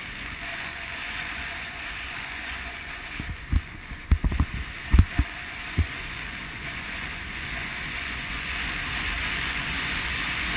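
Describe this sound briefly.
Skis sliding fast over groomed snow with wind rushing over the camera microphone.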